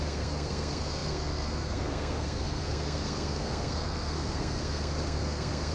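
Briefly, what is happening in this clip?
1946 Piper J-3 Cub's air-cooled flat-four engine running steadily in cruise flight, with a low, even hum under a constant rush of wind and propeller wash over a microphone on the wing strut.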